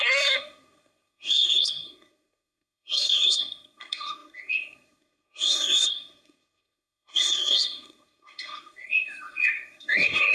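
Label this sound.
parakeet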